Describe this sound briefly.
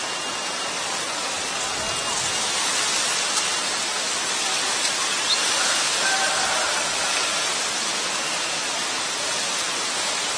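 Steady outdoor hiss.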